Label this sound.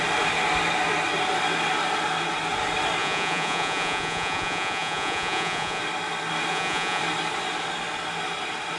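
steam locomotive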